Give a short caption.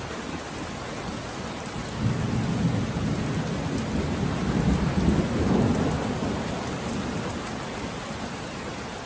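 Steady rain falling.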